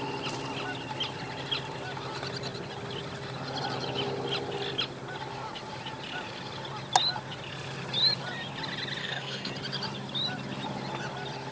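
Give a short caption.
Marsh ambience.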